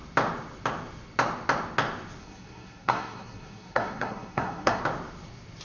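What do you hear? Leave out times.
Chalk tapping and scraping on a blackboard as words are written.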